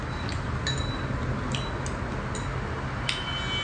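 Chopsticks clinking against a small ceramic bowl while food is picked from it: about eight light, irregular clicks, the loudest near the end leaving a short ringing tone. A steady low hum runs underneath.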